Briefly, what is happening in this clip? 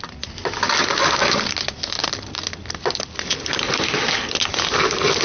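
Thin clear plastic bags of diamond-painting drills crinkling as they are handled.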